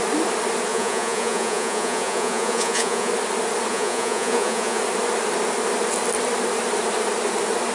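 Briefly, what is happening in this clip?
Steady buzzing drone of a large mass of honeybees flying around their disturbed nest as a feral colony is being cut out, with a few short taps.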